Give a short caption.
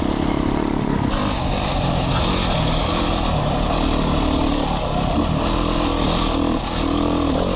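Yamaha YZ450FX dirt bike's single-cylinder four-stroke engine running hard on the trail, its pitch rising and falling as the throttle opens and closes through the gears.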